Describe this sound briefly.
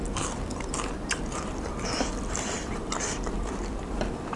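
Close-up chewing and biting of food, with many sharp, crisp crunches scattered throughout.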